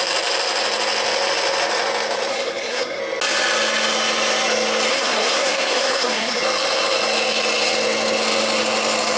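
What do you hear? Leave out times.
Band saw running and cutting a curve through a wooden board: a steady motor hum with the hiss of the blade in the wood.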